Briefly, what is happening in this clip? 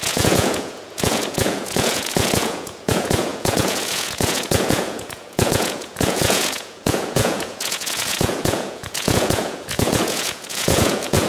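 Fireworks going off in rapid succession.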